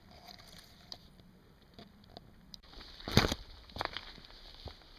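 Handling noise on a handheld camera being turned around: a few knocks and rubs on the microphone, the loudest about three and a half seconds in and another soon after, over faint outdoor background.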